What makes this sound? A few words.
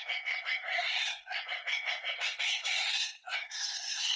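parakeet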